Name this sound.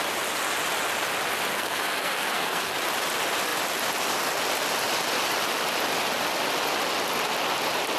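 sprinkler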